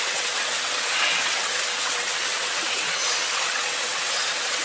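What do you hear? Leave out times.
Small garden waterfall spilling over rocks.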